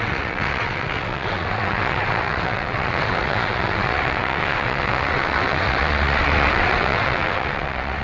Bihu Park, Taipei City - The sound of firecrackers
Distance came The sound of firecrackers
Please turn up the volume a little. Binaural recordings, Sony PCM D100+ Soundman OKM II
Taipei City, Taiwan